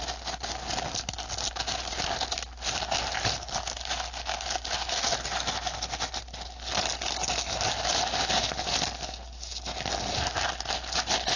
Stirring dry snack mix OR "gravel"
"Old woman stirring S'mores Goldfish snack in a kid's cup with a kiwi spoon."
Can be used to convey rolling or driving over gravel, stirring pebbles, digging rocks, or stirring a snack mix in a plastic cup.